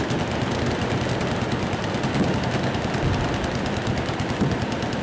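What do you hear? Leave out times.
A long burst of full-auto rifle fire from an HK G3-type rifle.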